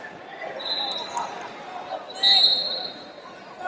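Large indoor arena ambience at a wrestling tournament: scattered voices echoing around the hall, with two short, high-pitched whistle tones, one about half a second in and another, louder one about two seconds in.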